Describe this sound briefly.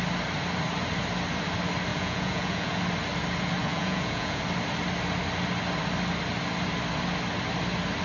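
A steady mechanical hum with an even hiss that does not change.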